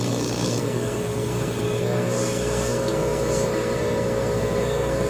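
Small electric vacuum pump of an SMD vacuum pick-up tool running with a steady hum.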